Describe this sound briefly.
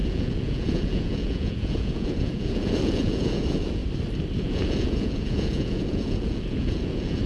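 Heavy, steady wind buffeting on a body-mounted action camera's microphone from riding a bicycle at speed along a road.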